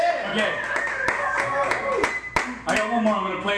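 Scattered clapping from a small audience, with voices calling out over it; a man starts talking about two and a half seconds in.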